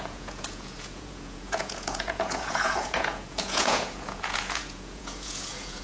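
Plastic cling film rustling as it is stretched over a glass bowl and pressed down around the rim: a run of small crackles lasting a few seconds, loudest about four seconds in.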